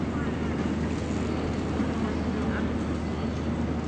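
Busy city-centre street ambience: a steady, even background of urban rumble with the indistinct voices of passers-by.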